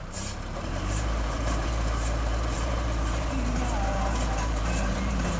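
Kubota MU4501 four-cylinder diesel tractor engine running under load while driving a round baler picking up straw, a loud, steady low rumble that grows louder about a second in.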